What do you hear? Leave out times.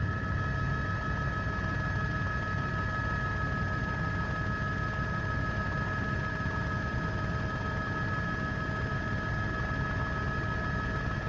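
Helicopter running overhead: a steady low rotor and engine rumble with a constant high turbine whine over it.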